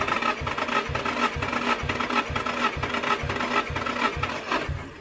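Starter motor cranking a Nissan SR20DET engine with fuel and ignition cut and the throttle held wide open for a compression test. It gives a steady whir with an even chug about three times a second as each cylinder comes up on compression, and stops near the end. The cylinder being tested builds about 8 bar (120 psi): the cylinders are even with each other, but the reading is below the expected minimum of about 9 bar.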